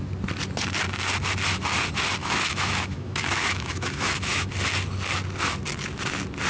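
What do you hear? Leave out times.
Sears Gold Bond work shoes grinding and crushing crouton crumbs into pavement: gritty scraping crunches, one stroke after another with short pauses between.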